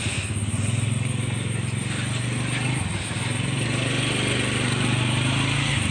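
A steady, low engine hum in the background, over general outdoor noise.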